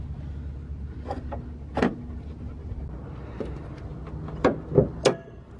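A pickup's hood being released and opened: a sharp clunk about two seconds in as the release is pulled, then a quick run of metallic clicks and clunks near the end as the hood latch is freed and the hood goes up. A steady low hum runs underneath.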